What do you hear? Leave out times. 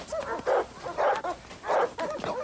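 Dog barking.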